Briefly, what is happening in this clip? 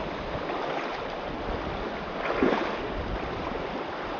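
Shallow river rushing steadily over stones.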